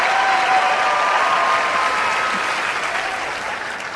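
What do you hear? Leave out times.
Large theatre audience applauding, with a few held calls rising over the clapping.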